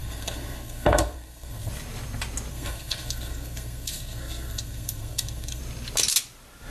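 Small handling noises of a person getting wire at a workbench: one sharp knock about a second in and a few fainter clicks and rustles later.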